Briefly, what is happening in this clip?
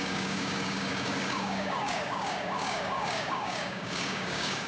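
Antique pulling tractor engines and the weight-transfer sled running loud and steady.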